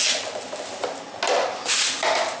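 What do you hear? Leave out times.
Irregular rustling and scraping as plastic cups and a card board are handled and set down on a tiled floor.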